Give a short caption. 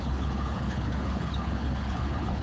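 Shantui crawler bulldozer's diesel engine running with a steady low rumble as it reverses.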